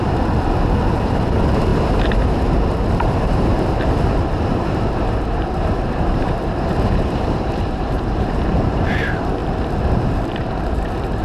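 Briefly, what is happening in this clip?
Steady wind rush on a GoPro action camera's microphone and mountain-bike tyres rolling over a gravel road during a fast downhill run.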